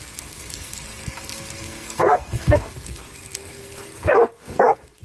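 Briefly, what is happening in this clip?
Small hail falling steadily on a wooden deck and yard.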